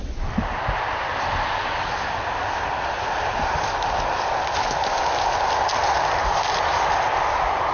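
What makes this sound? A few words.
reindeer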